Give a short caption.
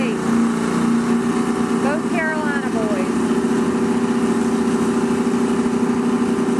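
Two drag-racing cars held at steady revs on the starting line.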